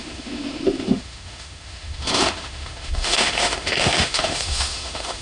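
Plastic bag of Roma laundry detergent powder crinkling in several bursts as it is handled, from about two seconds in. Before that, a sharp tap and a few soft sounds.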